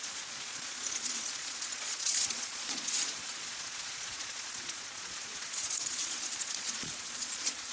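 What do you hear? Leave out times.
Wood campfire burning, with a steady hiss and scattered sharp crackles and pops.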